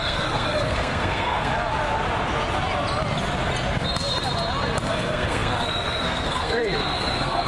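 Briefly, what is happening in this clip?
Din of a large hall full of volleyball courts: steady chatter of voices and play.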